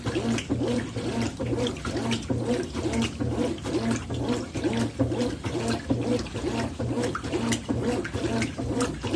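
Consul 13 kg top-load washing machine agitating a full tub of water and laundry on its gentlest agitation setting: the motor hums and the water sloshes in a steady back-and-forth rhythm as the agitator reverses.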